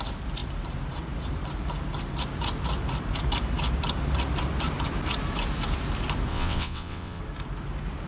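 A quick run of light metallic clicks, several a second and irregular, as the nozzle cap nut of a multi-hole diesel injector held in a vise is unscrewed, over a steady low workshop hum. The clicking mostly stops about six and a half seconds in.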